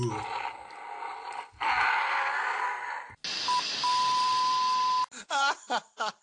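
TV test-card signal: hissing static, then a short blip and a steady beep tone over the static, which cuts off abruptly a little over four and a half seconds in. A voice follows near the end.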